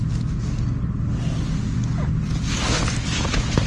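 Gloved hands rustling and handling wiring inside an HVAC gas pack's control compartment, over a steady low hum, with one sharp click just before the end.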